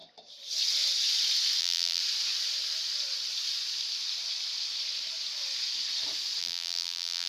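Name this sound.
frying food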